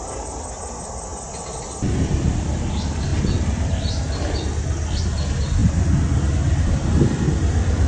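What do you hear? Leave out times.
Steady high-pitched chorus of crickets.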